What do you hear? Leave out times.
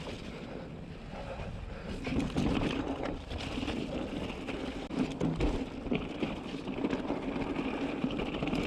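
Mountain bike riding down a rocky, grassy trail: tyres rolling over stones with frequent knocks and rattles from the bike, and wind noise on the microphone.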